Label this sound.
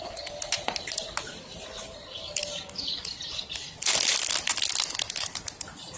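plastic bag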